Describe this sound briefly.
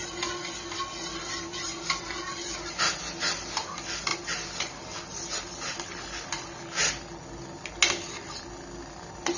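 A metal spoon stirring soaked gelatin in a small stainless steel bowl set in hot water, melting it in a double boiler. It makes a quick, irregular run of clinks and scrapes against the steel.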